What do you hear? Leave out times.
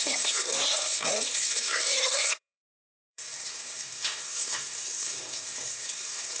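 Sliced onions frying in hot oil in an aluminium karahi, sizzling, while a wooden spoon stirs them and knocks and scrapes against the pan.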